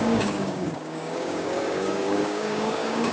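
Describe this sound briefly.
A 300 hp Mazda Miata's engine, heard inside the cabin, revving up hard under throttle.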